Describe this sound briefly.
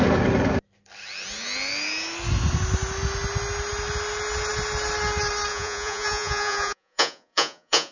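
A few sharp knocks.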